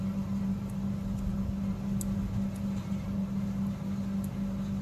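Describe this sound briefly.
A steady low hum, with a few faint, light clicks of metal knitting needles being worked.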